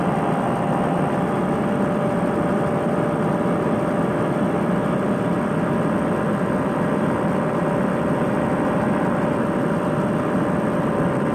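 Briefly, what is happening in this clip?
Fresh Breeze Monster paramotor's engine and propeller running steadily in cruising flight: an even drone with a constant humming tone that does not change.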